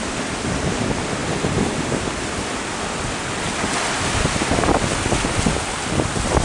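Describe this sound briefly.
Breaking surf washing over and around shoreline rocks in repeated surges.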